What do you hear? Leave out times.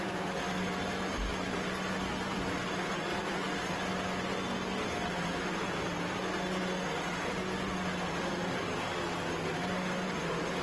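Shark upright vacuum cleaner running steadily while it is pushed back and forth over carpet: a steady motor hum under an even hiss of air.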